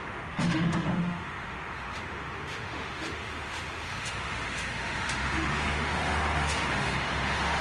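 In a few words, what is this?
vehicle engine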